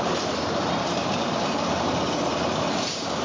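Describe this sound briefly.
Heavy rebar-processing machine running in a factory: a steady, loud mechanical clatter and hum, with a few sharper knocks now and then.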